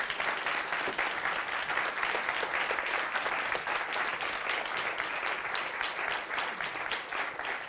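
Audience applauding at the end of a lecture: many hands clapping together, thinning slightly toward the end.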